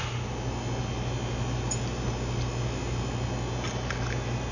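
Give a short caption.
Electric hand mixer running steadily with its beaters in thick cake batter in a stainless-steel bowl, with a few light clicks along the way.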